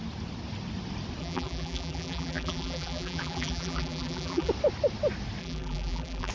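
Dog giving four quick, high, rising yips in a row about four and a half seconds in, the excited vocalising of dogs playing.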